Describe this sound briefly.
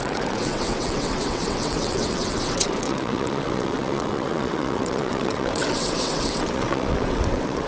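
Fast-flowing mountain river rushing steadily.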